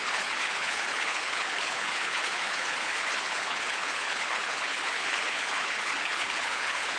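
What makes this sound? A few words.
audience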